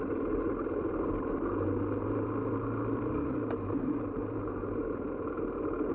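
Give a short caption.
Dirt bike engine heard from on board while riding, its pitch shifting as the throttle opens and closes over the terrain.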